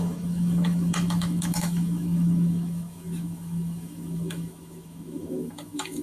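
Light clicks and taps from small paper craft embellishments being handled and set down on a worktable, a quick cluster about a second in and a few more near the end, over a steady low hum.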